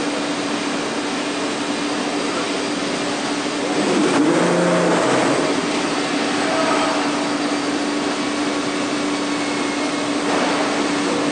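Steady hum and hiss of a robotic arc-welding cell's machinery, with a louder whooshing surge and a brief wavering tone about three and a half seconds in. Near the end the welding arc strikes and crackles as the robot starts welding the steel pipe seam.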